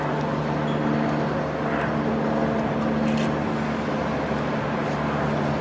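Electric locomotive hauling a train of vintage passenger coaches slowly along the station tracks: a steady hum with a few faint clicks.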